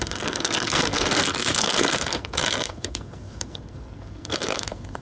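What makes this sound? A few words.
plastic bag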